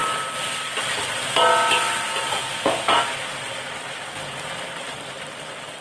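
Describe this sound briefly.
Ground chilli paste sizzling in hot oil in a metal wok, stirred with a metal spatula that scrapes and rings against the pan.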